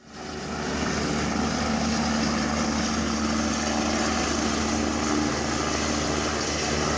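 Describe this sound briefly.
Eurocopter EC145 twin-turbine police helicopter hovering low as it comes in to land.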